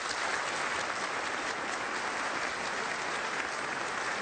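Audience applause, breaking out all at once and holding steady.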